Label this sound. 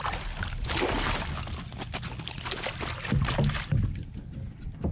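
water splashing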